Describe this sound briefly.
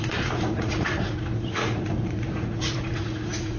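Small dogs' claws tapping and scrabbling on the floor in scattered clicks.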